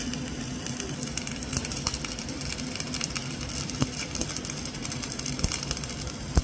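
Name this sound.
welding arc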